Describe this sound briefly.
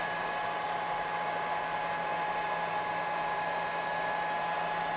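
Heat gun switched on.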